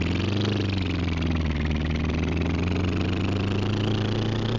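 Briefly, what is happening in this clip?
Heavy machinery engine running steadily.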